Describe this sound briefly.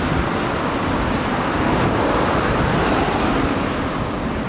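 Wind buffeting the microphone over a steady rushing noise.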